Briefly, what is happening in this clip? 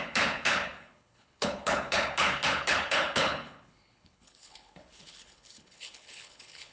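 Hammer blows on a wooden chair frame, knocking at its joints: a few strikes.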